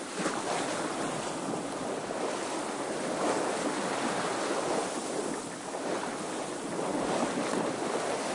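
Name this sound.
boat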